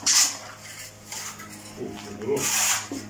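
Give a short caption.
Steel plastering trowels scraping and clinking against a hawk, a bucket and the wall as plaster mortar is scooped and spread, in irregular strokes. A steady low hum runs underneath.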